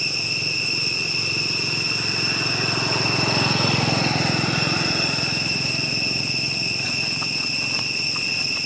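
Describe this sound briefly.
Steady, high-pitched insect drone at several fixed pitches over a low rumble.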